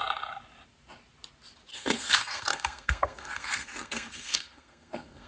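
A large picture-book page being turned by hand, paper rustling and crinkling softly for about three seconds, starting about two seconds in.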